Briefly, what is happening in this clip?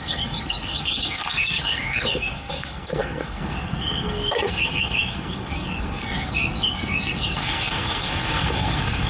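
Small birds chirping and twittering over a low background hum, with a few sharp clicks and knocks scattered through.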